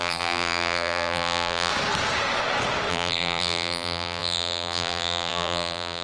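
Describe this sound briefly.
Pickup basketball game on a hardwood gym floor: a ball dribbled in repeated thumps, sneakers giving short high squeaks, and players' indistinct voices calling out across the hall.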